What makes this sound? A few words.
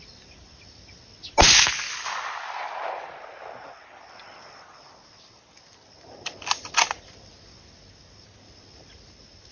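rifle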